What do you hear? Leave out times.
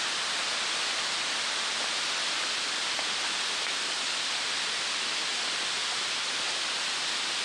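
A steady, even rushing hiss with no breaks.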